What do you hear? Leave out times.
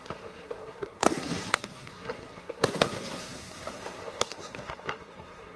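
A 238-shot compound fireworks cake firing a continuous barrage of shots and bursting shells, with crackling between.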